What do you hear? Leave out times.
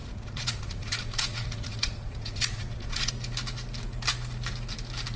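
Rapid plastic clicking and clacking of a Type C 46mm mini 4x4x4 cube as its layers are turned in a timed solve, with turns coming thick and fast throughout. A steady low hum runs underneath.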